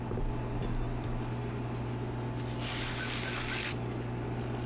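Ice rattling in a stainless steel cocktail shaker as it is shaken for about a second near the middle, after a few light clinks of the shaker being handled.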